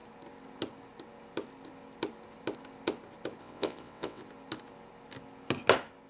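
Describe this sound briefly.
Small hand screwdriver turning screws into a plastic tank turret race ring.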